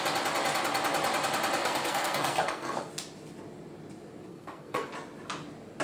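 Sewing machine running fast, stitching a seam through glue-basted quilt pieces, then stopping about two and a half seconds in. A few light clicks and taps of handling follow.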